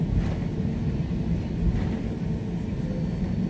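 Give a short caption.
Airbus A320ceo cabin noise while taxiing: a steady rumble from the engines at idle.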